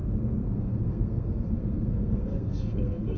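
Car cabin noise while driving at a steady speed: a continuous low rumble of engine and tyres on the road, heard from inside the car.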